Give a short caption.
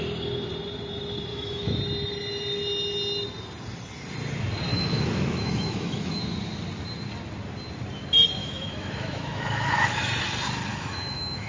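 Road traffic: motor scooters and cars passing.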